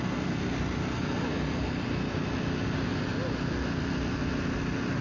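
Steady, unbroken drone of NASCAR stock car V8 engines running laps.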